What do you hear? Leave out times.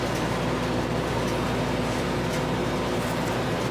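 Steady machine hum of shop equipment, with a few faint light clicks scattered through it.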